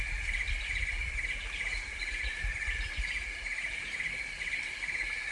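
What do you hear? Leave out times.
Insects chirring steadily in a fast, pulsing trill, with a few faint bird chirps.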